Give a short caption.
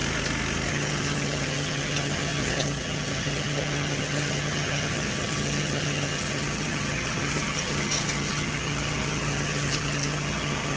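Walk-behind rough-cut brush mower's gas engine running steadily at a constant speed while the mower cuts through tall weeds and brush.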